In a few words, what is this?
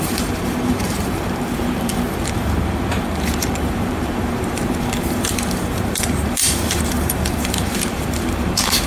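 plastic bag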